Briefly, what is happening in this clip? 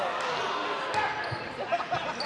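Basketball being dribbled and bouncing on a hardwood gym floor during play, with spectators' voices and occasional shouts echoing around the hall.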